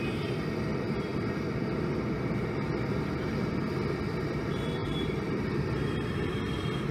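Gas burner under a street-stall wok, running with a steady low roar.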